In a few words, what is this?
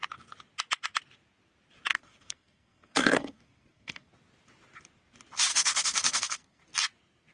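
Velcro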